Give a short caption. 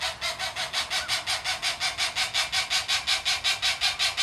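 Channel-billed cuckoos calling with loud, harsh, honking calls in repeated series.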